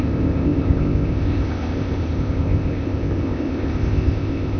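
Cruise boat's engine running under way: a steady hum over a low rumble that drops away for about two seconds in the middle.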